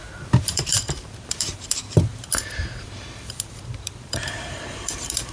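Metal knitting needles clicking and tapping against each other in scattered clusters of sharp clicks, the loudest about a second in, with short soft rustles of the wool knitting being handled.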